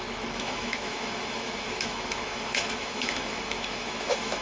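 A handful of light, sharp clicks and taps from handling a plastic model-aircraft fuel tank and its small fittings, about six in all, the sharpest about two and a half seconds in.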